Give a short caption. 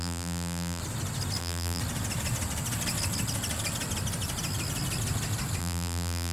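Open-field ambience.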